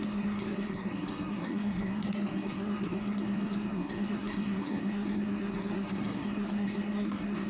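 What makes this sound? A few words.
computer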